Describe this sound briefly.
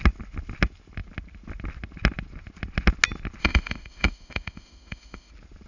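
Mountain bike rattling and clattering over a rough, leaf-covered dirt singletrack: irregular sharp knocks from the frame, chain and camera mount as the wheels hit roots and bumps.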